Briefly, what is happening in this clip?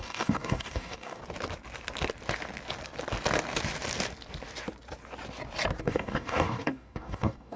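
Trading card packs and their box being handled and opened: tearing and crinkling of wrappers and cards sliding and rubbing.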